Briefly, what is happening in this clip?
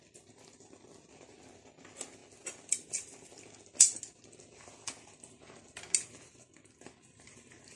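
Beef steaks frying in a nonstick pan with a faint sizzle, under repeated sharp clicks and scrapes of a metal fork against the pan as the steaks are turned.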